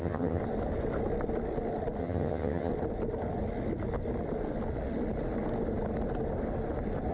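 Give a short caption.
Wind rushing over an action camera's microphone with the rattle and rumble of a mountain bike riding down a rough, stony trail.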